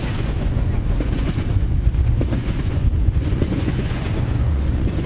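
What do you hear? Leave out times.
A long double-stack intermodal freight train's cars and steel wheels rolling past close by. There is a steady heavy rumble.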